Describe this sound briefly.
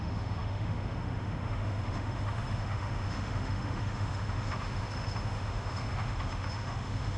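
Diesel engine of heavy earthmoving machinery running steadily.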